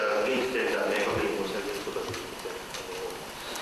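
A man speaking into a handheld microphone, his speech thinning out into a pause about halfway through.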